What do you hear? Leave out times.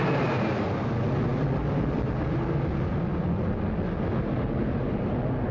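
Boeing 737-800 jet engines at takeoff thrust: a loud rumble and whine that builds as the airliner climbs out low overhead.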